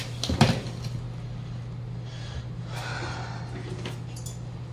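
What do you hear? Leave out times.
A MacBook being handled and opened on a metal laptop stand on a desk.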